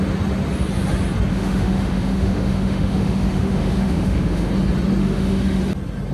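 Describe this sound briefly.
Running noise of an Indian Railways passenger train heard inside the coach: a steady rumble with a constant low hum.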